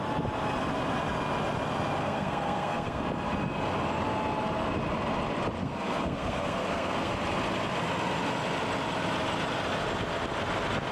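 2012 Versatile 450 4WD tractor's diesel engine running steadily at idle, with a faint steady whine over the engine noise.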